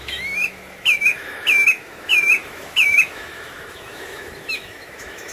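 A songbird calling: a run of five alike whistled notes about two-thirds of a second apart, then one fainter note near the end.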